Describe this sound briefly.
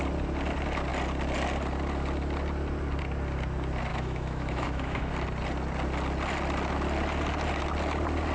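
Vehicle engine running steadily while driving along a rural road, heard from on board.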